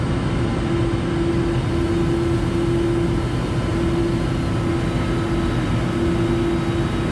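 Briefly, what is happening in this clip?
Steady in-flight cabin noise of a Cirrus SF50 Vision Jet: the drone of its single turbofan engine and airflow, with a constant steady tone running through it.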